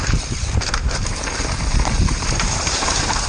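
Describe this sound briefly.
Wind buffeting the camera microphone during a fast mountain-bike descent on a rough dirt trail, with a steady low rumble and frequent rattles and knocks from the bike bouncing over the ground.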